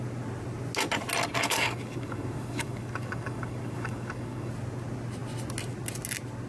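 Metal coins and a clear plastic coin tube clicking and clinking as they are handled, with a burst of sharp clicks about a second in and a few lighter ones near the end, over a faint low hum.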